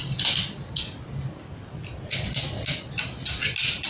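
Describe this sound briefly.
Black-powder percussion revolver being reassembled by hand: metal parts clicking and scraping as the cylinder is fitted back into the frame and handled.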